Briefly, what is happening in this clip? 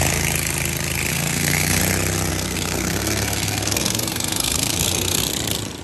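Long-tail boat's engine running steadily as the boat passes close by, with the hiss of its propeller wash.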